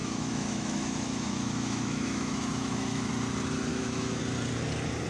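An engine running at a steady speed, an even hum that holds one pitch without revving.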